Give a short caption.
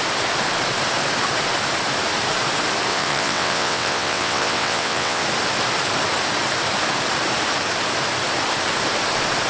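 Cascading waterfall splashing down over rock: a loud, steady, even rush of falling water.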